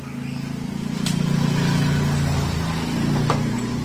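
A motor vehicle engine running close by, swelling to its loudest mid-way and then easing off. Two sharp clicks sound over it, about a second in and near the end.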